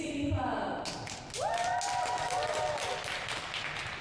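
Spectators clapping, starting about a second in, with one drawn-out vocal cheer over the clapping.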